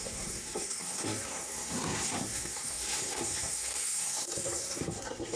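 Kitchen tap running into a stainless steel sink, the water splashing over fresh herbs in a plastic salad-spinner basket as they are rinsed, a little louder for a moment about two seconds in.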